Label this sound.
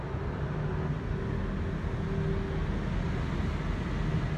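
station ambience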